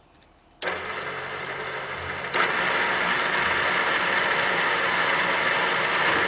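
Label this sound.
boring machine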